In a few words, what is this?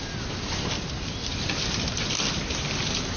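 forest ambience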